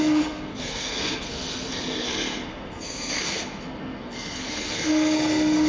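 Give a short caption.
Wood lathe spinning a cherry goblet while a narrow turning tool cuts down the stub at its base, a steady scraping cut throwing shavings. The cut gets louder.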